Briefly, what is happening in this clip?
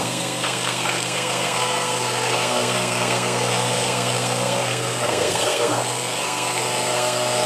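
Light clicks and knocks as a stick blender head is worked by hand in a plastic jug of cold process soap batter.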